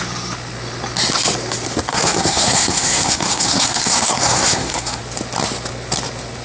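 Irregular rustling and crinkling with scattered clicks, busiest between about one and five seconds in, over a faint steady low hum.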